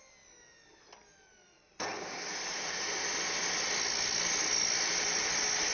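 Abrasive chop saw (cut-off saw) wheel grinding through a metal pipe: a loud, steady, high-pitched hiss that starts suddenly about one and a half seconds in and stops abruptly near the end. Before it, a faint whine falls in pitch.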